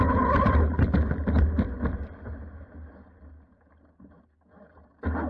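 Pro Boat Blackjack 42 RC catamaran's brushless electric motor whining at speed over the rush of water on the hull. About a second and a half in the motor cuts off, water splashes against the hull as the sound fades almost to nothing, and the motor whine comes back suddenly near the end.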